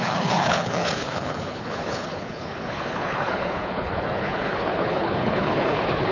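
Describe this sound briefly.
JASDF F-15J fighter jet in flight: its twin turbofan engines give a loud, continuous jet noise that swells and eases slightly as it passes.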